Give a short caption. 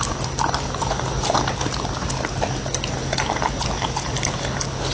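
A dog licking and lapping a blended banana-and-Korean-melon puree from a wooden bowl. It makes a continuous, uneven run of quick wet licks and tongue clicks against the bowl.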